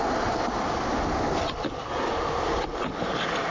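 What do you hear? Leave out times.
Skateboard wheels rolling over smooth concrete with a steady rumble, and now and then a sharp clack from the board.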